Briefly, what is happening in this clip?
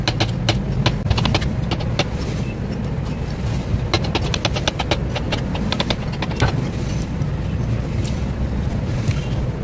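Kitchen knife cutting summer squash and onion on a mat, making irregular runs of short, sharp taps as the blade strikes the surface. A steady low hum runs underneath.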